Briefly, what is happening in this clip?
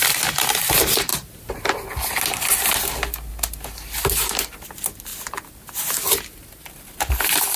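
Paper crinkling and rustling, with many small clicks and taps, as a paper-wrapped package is handled, coming in irregular clusters.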